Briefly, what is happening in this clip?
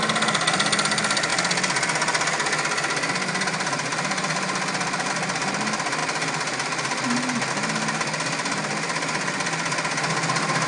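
Brother multi-needle embroidery machine running steadily as its needle stitches a monogram letter into a red velvet stocking cuff.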